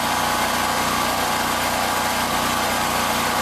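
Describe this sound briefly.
MIG (wire-feed) welder arc crackling steadily as it lays weld on steel tubing.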